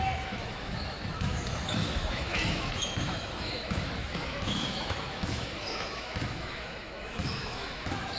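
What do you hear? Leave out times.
Basketball being dribbled on a hardwood gym floor, with repeated thuds, sneakers squeaking from time to time and spectators' voices in a large gym.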